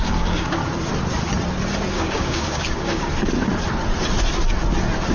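Outdoor market ambience: indistinct background voices over a steady low hum, with scattered light clicks and clatter.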